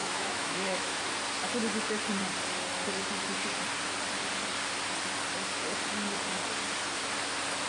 Hanuschgasse, Wien, Österreich - Schmetterlinghaus
visit of the Butterfly Greenhouse, Burggarten, Vienna.
25 January 2022